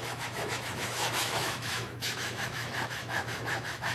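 Applicator pad rubbing leather conditioner into a leather chair in quick back-and-forth strokes, faint, with a short pause about halfway.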